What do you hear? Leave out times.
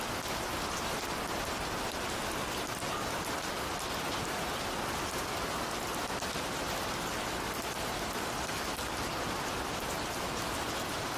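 Steady rain falling, an even hiss with many small drop ticks scattered through it.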